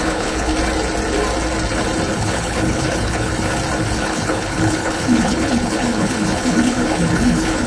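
Famag Grilletta spiral dough mixer running at speed 3: its inverter-driven motor hums steadily while the spiral hook turns and kneads a small batch of dough, with a regular churning from about halfway through.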